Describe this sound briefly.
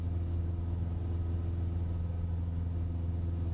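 Cessna 172's piston engine and propeller droning steadily in the cabin, an even low hum that holds one pitch throughout.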